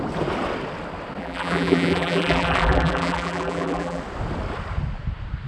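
Wind buffeting the microphone over small waves washing at the shoreline, swelling to a louder rush about one and a half seconds in before easing off.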